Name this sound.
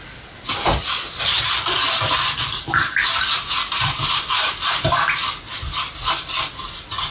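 rubbing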